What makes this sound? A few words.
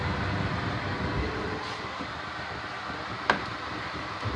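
kitchen tongs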